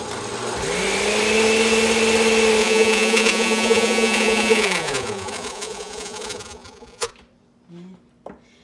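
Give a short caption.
Countertop blender blending chunks of melon with water.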